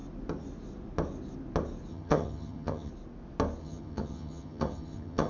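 Stylus tapping and scratching on an interactive display screen while drawing: about nine short, sharp strokes, roughly one every half second or so, fairly faint.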